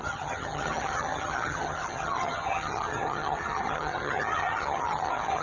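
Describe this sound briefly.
Fire-engine siren sounding a fast yelp.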